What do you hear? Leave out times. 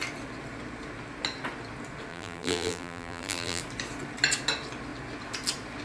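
Eating pho: brief slurps of rice noodles.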